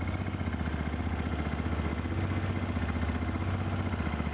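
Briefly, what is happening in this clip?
Benelli Imperiale 400's 374cc air-cooled single-cylinder engine being started.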